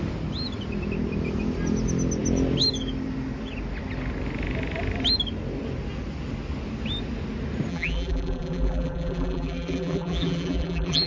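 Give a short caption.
Scattered short chirps from canaries, quick single call notes about a dozen times, over a steady low background rumble like distant traffic.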